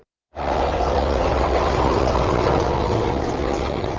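Steady, loud rotor and engine noise of an Indian Air Force Mi-17V5 helicopter passing low overhead. It starts abruptly about half a second in.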